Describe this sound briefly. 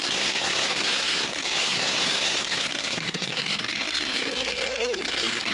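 A 500-gram consumer firework fountain, Outlaw Pyro's The Psychic, burning with a steady loud rushing hiss as it sprays sparks.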